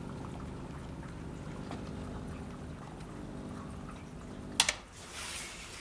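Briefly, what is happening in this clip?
Coffee machine running as coffee pours into a cup.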